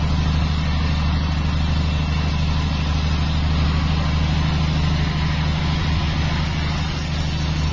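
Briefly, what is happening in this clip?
A 36-inch band saw running steadily with a loud low drone, its blade sawing through a teak log.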